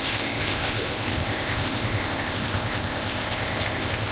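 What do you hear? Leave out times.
Stir-fried noodles and sausage sizzling steadily in a wok, a soft even crackle over a low steady hum.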